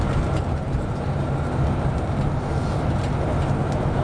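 Scania N94UB Omnidekka double-decker bus on the move, heard from inside the passenger saloon: its 9-litre five-cylinder diesel drones steadily together with road noise, with a few faint rattles and ticks.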